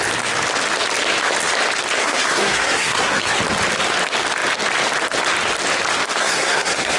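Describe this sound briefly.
Concert audience applauding: dense, even clapping that holds at a steady level.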